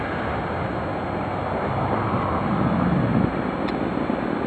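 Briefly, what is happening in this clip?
Jeep Grand Cherokee SUV driving slowly through snow: a steady mix of engine and tyres on snow under wind noise on the microphone, swelling a few times.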